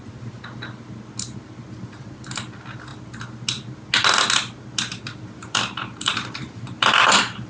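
Hands working a plastic coin capsule: scattered small clicks and taps, with two louder rustling scrapes about four and seven seconds in.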